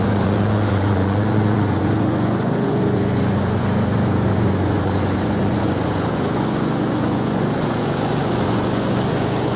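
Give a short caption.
Gas walk-behind lawn mower engine running steadily under load while cutting grass.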